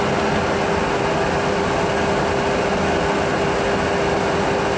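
Steady cockpit background noise in a Boeing 737 Classic full flight simulator during an approach: an even rushing hiss with a constant low hum.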